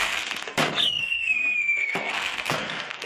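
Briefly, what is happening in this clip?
Fireworks and firecrackers going off all around: a dense string of sharp bangs and crackling, with several falling whistles.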